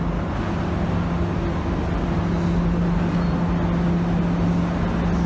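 Steady drone of a car ferry's engines and onboard machinery: a constant hum under an even rushing noise.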